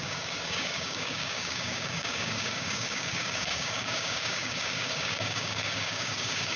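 Chicken pieces sizzling steadily in oil and their own juices in a nonstick frying pan over a high flame, the liquid boiling off. A spoon stirs them, with a few sharp clicks against the pan.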